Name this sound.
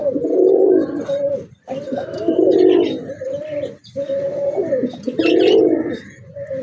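pigeon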